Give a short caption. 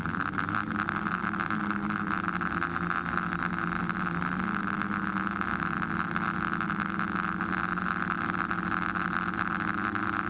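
Camera drone's electric motors and propellers whirring steadily overhead, their pitch wavering up and down as the drone adjusts its flight, with a constant airy hiss.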